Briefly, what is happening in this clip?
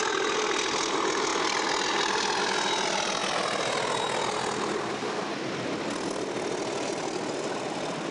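Class 37 diesel locomotive, with its English Electric V12 engine, hauling loaded tank wagons past. The sound grows louder as it approaches, the engine's pitch falls away as it recedes, and the wagons rumble and clatter over the junction.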